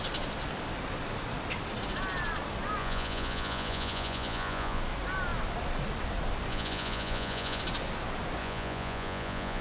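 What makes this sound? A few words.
shrike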